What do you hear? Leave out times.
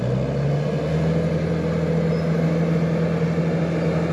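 Crawler bulldozer engine running steadily under load.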